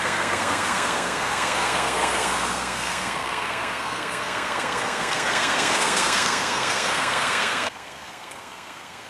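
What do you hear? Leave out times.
Street traffic.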